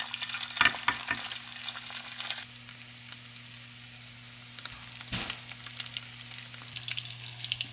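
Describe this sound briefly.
Food frying and sizzling in a pan while it is stirred, with small taps and scrapes of a utensil over a steady low hum. The sound changes abruptly several times.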